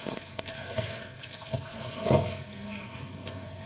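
Plastic parts of an electric mini chopper being handled as its motor top and lid are taken off after grinding: a few small clicks, with one sharp click a little over two seconds in.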